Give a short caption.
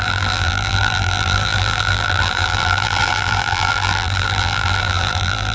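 Small wood lathe running with a steady motor hum and whine while a hand-held turning tool cuts a spinning pen blank.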